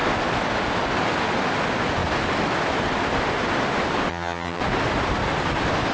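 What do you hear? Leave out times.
Mountain river rushing over rocky rapids, a steady, loud hiss of whitewater.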